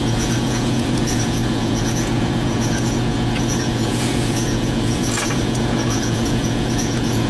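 Light rubbing and handling of a smartphone's plastic back, with one sharp click about five seconds in, over a steady low hum and faint high chirps that come and go.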